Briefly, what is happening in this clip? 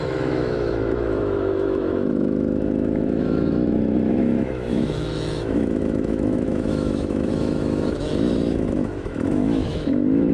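KTM 300 XC two-stroke single-cylinder dirt bike engine running on a trail, its pitch rising and falling with the throttle.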